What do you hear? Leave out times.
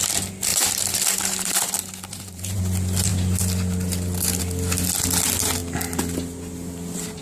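Foil trading-card pack wrapper crinkling as it is torn open and the cards are pulled out.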